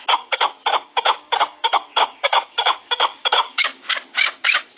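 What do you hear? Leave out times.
Caged chukar partridge calling.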